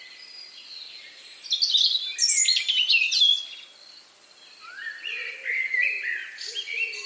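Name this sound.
bird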